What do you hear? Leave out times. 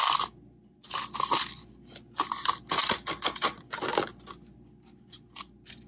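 Gravel poured from a wire-mesh screen into a plastic cup.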